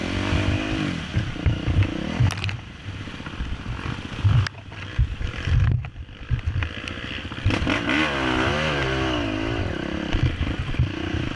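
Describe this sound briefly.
Dirt bike engine heard close up from on board, revving up and down with the throttle over rough ground, with knocks and clatter from the bike hitting bumps.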